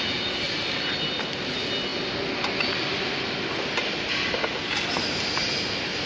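Steady loud background noise with a few light clicks and knocks of steel frame tubes being handled and fitted together.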